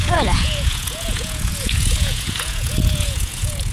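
Bicycle being ridden, with a short squeak that rises and falls in pitch, repeating about two to three times a second, over a steady rumble of wind on the microphone.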